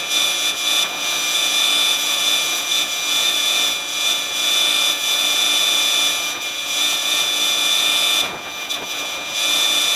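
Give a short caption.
Belt grinder running steadily while micarta knife scales are pressed against the moving belt, sanding their edges.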